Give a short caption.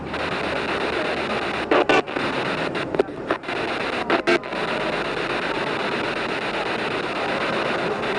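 SB7 spirit box sweeping through radio stations: a steady hiss of static broken at irregular moments by short clicks and snippets of sound.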